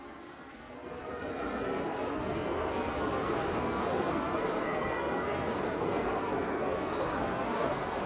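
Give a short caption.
Subway train pulling out of an underground station.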